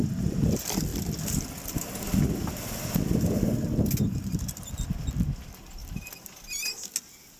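Golf cart driving along a path, heard as a loud, uneven low rumble that drops away about six seconds in.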